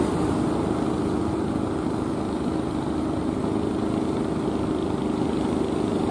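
A boat engine running steadily, its even hum sounding over the wash of breaking surf.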